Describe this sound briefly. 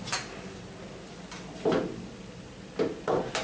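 Several short knocks and clatters.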